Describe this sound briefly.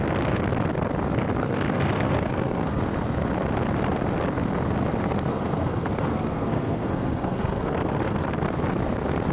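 Steady wind rush over the microphone of a Yamaha R15 V3 motorcycle under way, with road and engine noise beneath it.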